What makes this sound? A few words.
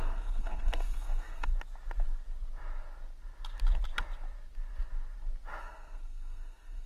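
breathing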